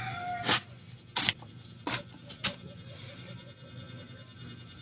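Four sharp clicks, roughly two-thirds of a second apart, as a thin metal wire is worked by hand into a rubber flip-flop sole. A rooster's crow trails off at the very start, and small birds chirp near the end.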